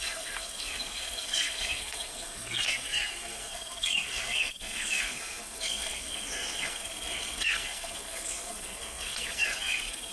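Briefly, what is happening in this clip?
Wild birds chirping in a busy background chorus of many short, falling notes, over a steady high insect drone.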